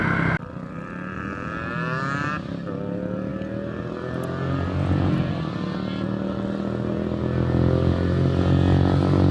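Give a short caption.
Royal Enfield Bullet 350's single-cylinder four-stroke engine running steadily at speed, heard from on the bike.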